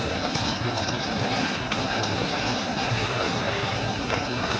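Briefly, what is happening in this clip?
Egg-and-flour-coated eggplant frying in oil in a skillet over a wood fire, a steady faint sizzle. A few small clicks come late.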